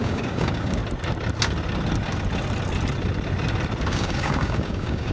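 Small boat's engine running steadily, a continuous low rumble.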